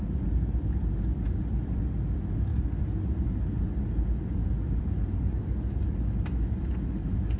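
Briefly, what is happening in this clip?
Steady low rumble of airflow and engines inside the cabin of an Airbus A320neo on final approach.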